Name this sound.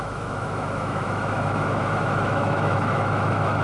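drill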